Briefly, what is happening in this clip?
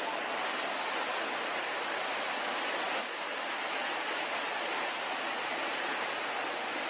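Steady, even hiss of rushing noise.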